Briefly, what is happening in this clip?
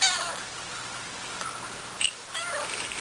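Small bell on a plush cat toy jingling in quick, irregular shakes, on and off.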